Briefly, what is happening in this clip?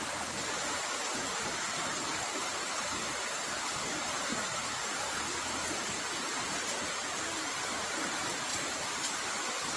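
Steady rushing noise like running water, unchanging throughout.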